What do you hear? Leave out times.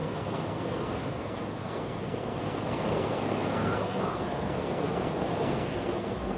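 Steady wash of surf and rushing water with wind on the microphone, and boat engines running underneath.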